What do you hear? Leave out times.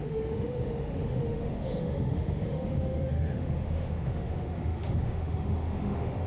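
Siemens C651 metro train heard from inside the car as it pulls away.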